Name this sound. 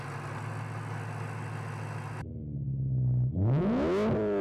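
car engine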